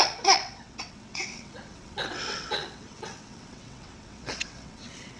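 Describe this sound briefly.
A baby laughing in several bursts.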